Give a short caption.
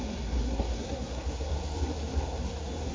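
A honeybee colony buzzing as it forages on the blossoms of a flowering tree: a steady, slightly wavering hum over a low rumble.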